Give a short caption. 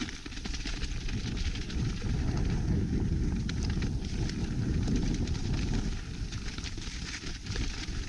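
Wind rushing over an action camera's microphone with the rumble and rattle of a mountain bike's tyres and frame on a snowy, stony track at speed.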